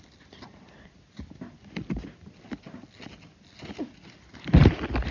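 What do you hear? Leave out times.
Handling noise: soft scattered clicks and rustles of fabric as the phone is moved over blankets.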